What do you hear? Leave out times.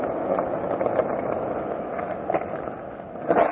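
Wind buffeting the camera microphone: a loud, continuous rumble that swells and eases.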